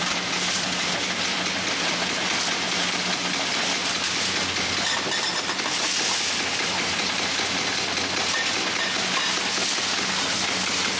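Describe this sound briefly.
Excavator-mounted hydraulic breaker hammering into the concrete viaduct in a fast, continuous clatter, over the excavator's diesel engine running steadily.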